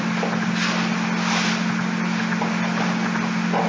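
A whiteboard being wiped with a cloth: a few soft rubbing swishes, strongest in the first half, over a steady low electrical hum.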